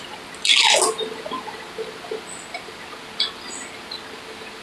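A single crisp crunch about a second in as a bite is taken from a fried tortilla tostada shell, followed by a few faint chewing clicks.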